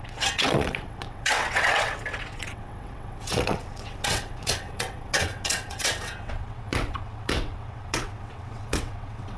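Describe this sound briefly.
A backhoe loader's engine runs while crushed stone pours from the front bucket into a timber form.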